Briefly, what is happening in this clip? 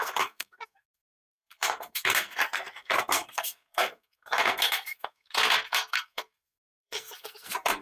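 Milwaukee PACKOUT hard-plastic tool boxes being moved and handled, with the wheeled stack shifted on the floor: four bursts of clattering and knocking with short pauses between them.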